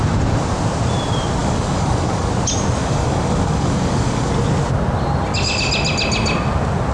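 Songbirds calling over a steady low wind rumble on the microphone: a short high chirp, a sharp high note about two and a half seconds in, then a quick trill of repeated notes near the end.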